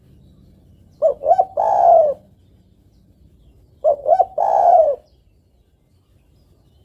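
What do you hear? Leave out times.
Female spotted dove cooing its call to a male.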